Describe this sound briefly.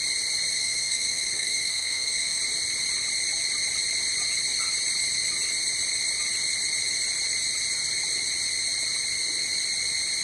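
Night insects trilling in a steady, unbroken high-pitched drone.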